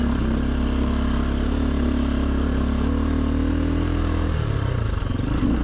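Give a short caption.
Dirt bike engine running continuously, its pitch stepping up and down again and again as the throttle opens and closes.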